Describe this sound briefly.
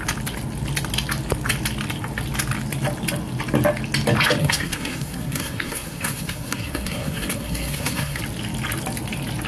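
An egg frying in hot oil in a black iron pan.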